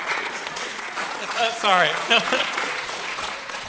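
Audience applauding briefly, the clapping fading over the first couple of seconds, with a short burst of a voice laughing about two seconds in.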